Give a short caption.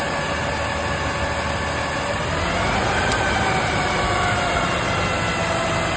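Truck-mounted crane's engine running steadily.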